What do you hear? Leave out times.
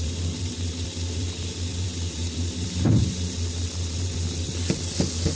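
Ground beef sizzling in hot oil in a ceramic-coated frying pan.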